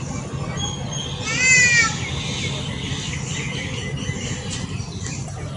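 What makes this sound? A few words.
bird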